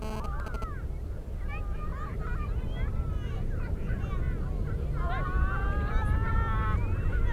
Düsseldorf, am Schürberg, Schlittenbahn - düsseldorf, am schürberg, schlittenbahn
Auf der schlittenbahn, vorbeifahrende Rodler und den Hang wieder hinauf ziehende Kinder und Erwachsene
soundmap nrw - topographic field recordings, listen to the people
12 January 2009, 16:35